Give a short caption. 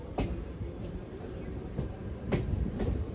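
Mumbai suburban local train running, heard from its open doorway: steady wheel rumble with scattered clicks over the rail joints and a faint whine rising in pitch.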